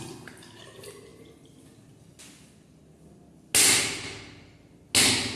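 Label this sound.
cane strike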